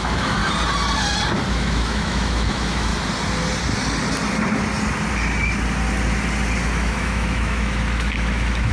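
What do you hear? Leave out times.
Volvo crawler excavator's diesel engine running steadily.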